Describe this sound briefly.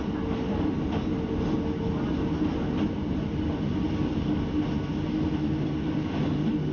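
Hakone Tozan Railway electric train running, heard from inside the passenger car: a steady rumble and hum from the motors and wheels, with scattered clicks from the rails.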